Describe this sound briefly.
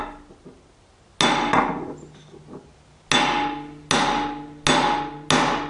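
A hammer striking the driver tube of a Tusk steering stem tool, about ten sharp metallic blows in uneven groups, each ringing briefly.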